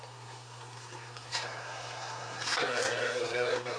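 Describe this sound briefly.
Photo printer starting a print job on A3 fiber-base paper: its motors whine in several steady tones that step up and down in pitch, with clicks.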